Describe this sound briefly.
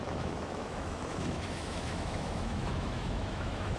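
Strong storm wind gusting over the microphone with a deep buffeting rumble, mixed with the hiss of heavy rain.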